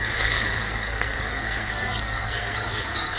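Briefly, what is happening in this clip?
Songbirds singing in woodland.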